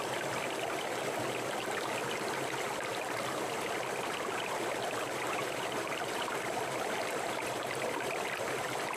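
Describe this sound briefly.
Shallow stream running over pebbles and stones: a steady, quiet babble of water with a fine trickling grain.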